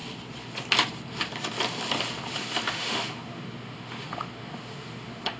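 Yellow padded paper mailer being handled and opened: paper rustling and crinkling. There is a sharp tap about half a second in, a longer stretch of rustling from about one and a half to three seconds in, then a few light clicks as a small item is drawn out.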